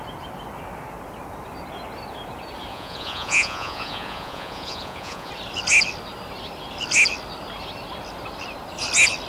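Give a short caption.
Red-crested pochard calls.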